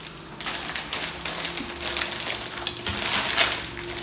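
Crinkly plastic snack packet rustling and crackling as a monkey handles it and pulls at it with its mouth, in irregular bursts starting about half a second in.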